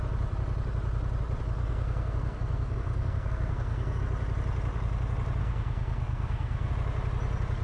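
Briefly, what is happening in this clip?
Honda Transalp motorcycle being ridden at speed.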